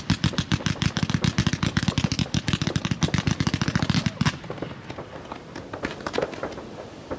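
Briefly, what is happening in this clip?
Firework batteries (cakes) going off.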